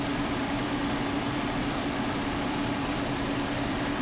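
Steady machine hum with one constant low tone, unchanging throughout.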